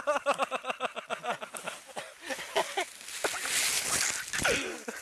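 A man laughing hard in a fast run of short, pitched bursts, about five a second, which fades into a few scattered shorter vocal sounds.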